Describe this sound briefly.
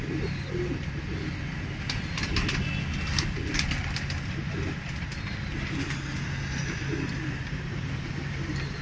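Domestic pigeons cooing softly and repeatedly, with a few short high chirps, over a steady low hum.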